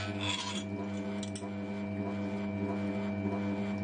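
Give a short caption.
Electric knife-sharpening machine running with a steady motor hum as its wheel spins.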